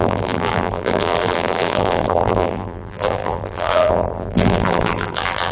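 Sheet of metal roofing scraping and knocking against a wooden roof frame as it is pushed and shifted into place by hand, with irregular clicks and a brief metallic ring about three and a half seconds in.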